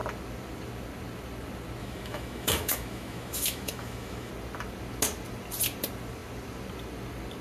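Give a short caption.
Scattered sharp clicks and taps of small hand tools and metal parts being handled at a workbench, about eight in all.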